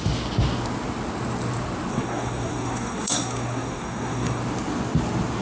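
Custard mix poured from a blender jar onto hardened caramel in a stainless steel flan pan, a faint steady pour with a few soft knocks. About two and a half seconds in comes one sharp little crackle: the set caramel cracking as the custard hits it.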